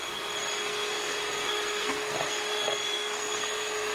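Electric hand mixer running steadily on high speed, a constant motor whine with the beaters churning through heavy cream as it whips up to stiff peaks.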